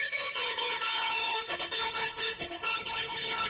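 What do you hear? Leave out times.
Bus's multi-tone basuri (telolet) horn playing a fast tune.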